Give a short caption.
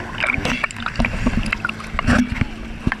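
Lake water splashing and spray striking a GoPro housing at the water's surface, heard as a wash with many irregular sharp taps, over a faint steady engine hum from a jet ski.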